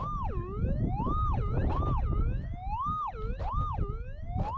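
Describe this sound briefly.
Metal detector's target tone warbling up and down.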